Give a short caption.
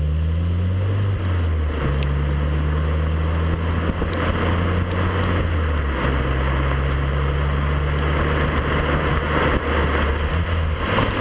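Exhaust of an Opel Corsa OPC Nürburgring Edition's 1.6-litre turbocharged four-cylinder, heard close at the tailpipe while driving. The engine note drops and climbs several times with gear changes and throttle, over a steady rush of road and wind noise.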